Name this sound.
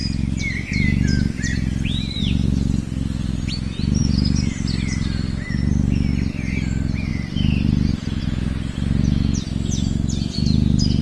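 cat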